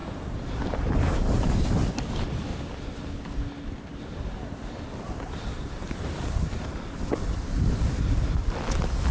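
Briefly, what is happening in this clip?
Wind rushing over the microphone of a skier going downhill, rising and falling with speed, over the hiss and scrape of skis through chopped-up snow.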